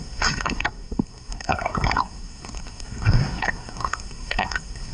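Seawater splashing and gurgling in irregular short bursts.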